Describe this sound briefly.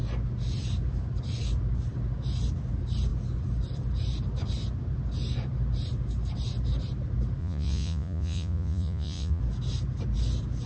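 Pencil scratching on drawing paper in short, irregular strokes as lines are sketched, over a faint steady low hum.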